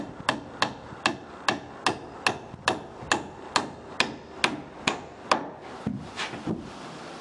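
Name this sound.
hammer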